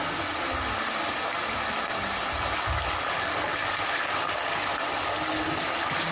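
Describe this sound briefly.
Potato strips frying in a pan of hot oil: a steady sizzle with scattered crackles and pops. A slotted spatula stirs them now and then.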